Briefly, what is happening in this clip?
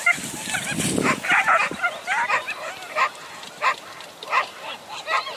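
Excited sighthounds barking and yelping over and over in short, high yelps, the keyed-up barking of dogs watching a lure chase.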